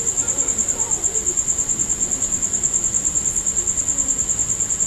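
A cricket trilling faintly in the background: one steady high-pitched note pulsing rapidly, many pulses a second.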